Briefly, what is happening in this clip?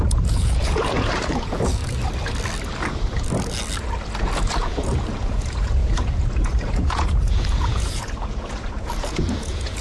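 Wind buffeting the microphone and water slapping against a small boat's hull, with occasional light knocks and clicks scattered through.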